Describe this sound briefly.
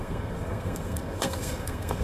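Scattered small clicks and knocks of objects being handled.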